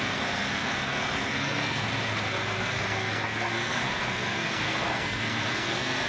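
Vehicle engine running steadily under load while towing through mud. A low hum wavers a little in pitch under an even rushing noise.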